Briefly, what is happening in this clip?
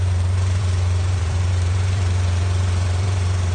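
Side lifter's engine running at a steady low drone, powering the hydraulic cranes that are raising a refrigerated shipping container.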